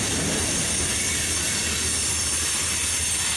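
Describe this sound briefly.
Freight cars rolling past on a curve: a steady rumble of steel wheels on rail, with clicking over the rail joints and high-pitched wheel squeal from the curve.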